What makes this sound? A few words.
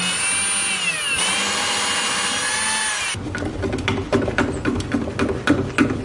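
cordless drill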